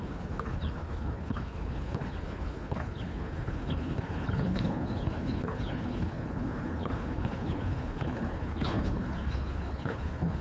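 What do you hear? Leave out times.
A basketball bouncing on an outdoor hard court: sharp, irregularly spaced bounces all the way through, over a steady low hum.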